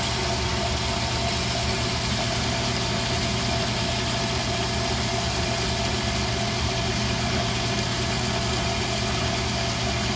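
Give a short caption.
Tormach AF50 automatic horizontal bandsaw running steadily, its blade cutting through a clamped stack of aluminum bars: an even mechanical hum with several steady tones.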